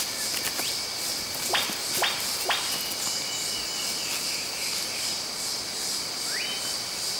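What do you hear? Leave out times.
Tropical rainforest ambience: a steady high-pitched insect drone throughout.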